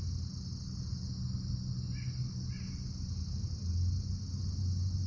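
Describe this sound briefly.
Morning woodland ambience: a steady high drone of insects.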